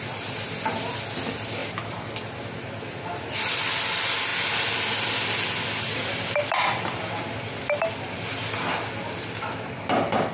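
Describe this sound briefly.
Chopped onion, tomato and carrot frying in a pan, stirred with a metal slotted spoon.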